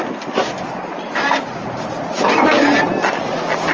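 Rivian R1T pickup's tailgate being released and lowered: a few soft clicks and knocks, one just after the start and more about two and a half seconds in.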